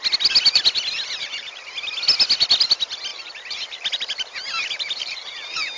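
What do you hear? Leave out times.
A flock of wandering whistling ducks calling together.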